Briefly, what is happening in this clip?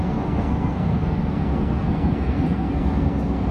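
Steady drone of a moving city bus heard from inside the cabin: drivetrain hum and road rumble, with a few faint clicks of rattling fittings.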